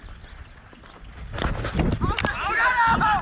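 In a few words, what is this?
shouting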